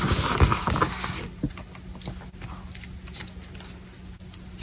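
Paper rustling and rubbing on a craft table for about a second and a half, then faint taps and rustles as small paper pieces are handled.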